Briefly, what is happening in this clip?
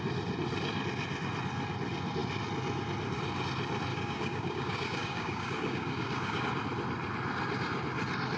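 BNSF freight train running on the rails, a steady, loud noise with no break.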